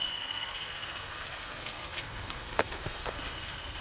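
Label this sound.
animal call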